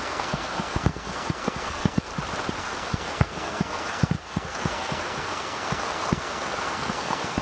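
Steady rain with irregular thumps of raindrops striking the microphone's cover, several a second, two of them especially loud about three and four seconds in.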